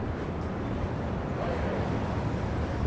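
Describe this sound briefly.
Steady city traffic noise, a continuous low rush of passing cars, with wind on the microphone.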